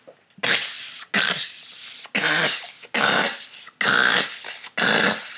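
Footsteps crunching through snow: six heavy crunches, roughly one a second.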